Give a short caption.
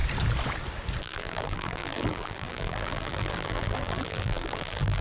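Creek water rushing and splashing against a kayak's hull as it moves through riffles, with wind buffeting the microphone in irregular low thumps.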